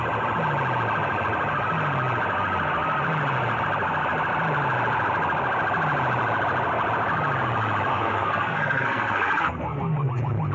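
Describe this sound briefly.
Several banks of horn loudspeakers blasting at full volume together, harsh and distorted.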